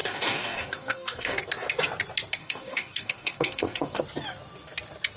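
Small dog biting and chewing a thin clear plastic container: a quick, irregular run of plastic crackles and clicks.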